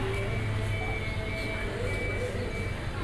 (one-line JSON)
{"title": "Ruifang St., Ruifang Dist., New Taipei City - Vendors", "date": "2012-06-05 14:26:00", "description": "Vendors, Traffic Sound, in a small alley\nSony PCM D50+ Soundman OKM II", "latitude": "25.11", "longitude": "121.81", "altitude": "60", "timezone": "Asia/Taipei"}